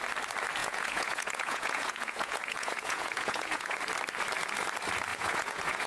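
A crowd applauding, many hands clapping steadily and densely.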